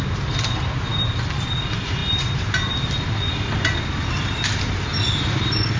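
Steady low background rumble with a thin high tone over it, broken by a few light clicks.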